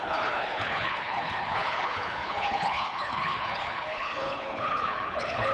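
A basketball dribbling on a hardwood gym floor during play, with a crowd chattering and calling out in the echoing arena.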